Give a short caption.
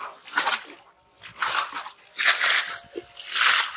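Fish thrashing in shallow muddy water: a string of short, irregular wet splashes.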